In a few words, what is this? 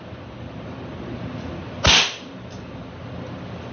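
BB gun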